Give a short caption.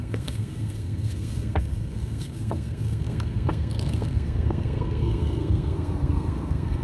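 Street ambience: a steady low rumble of traffic and wind.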